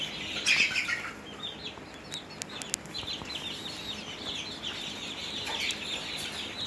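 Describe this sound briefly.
A brooder full of five-week-old chicks, Barred Plymouth Rocks, Golden Buffs and Easter Eggers, peeping and chirping continuously. A few louder single calls stand out now and then.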